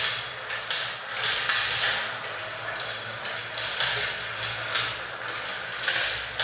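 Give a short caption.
Marbles and small plastic balls rolling around the plastic funnel bowls of a marble run and dropping through its plastic tubes: a steady rolling rattle thick with small clicks as the balls hit the plastic and each other.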